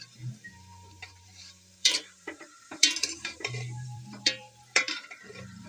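Metal spoon stirring thick kheer in an aluminium pot to mix in the sugar, knocking and scraping against the pot's sides several times. A low steady hum runs underneath.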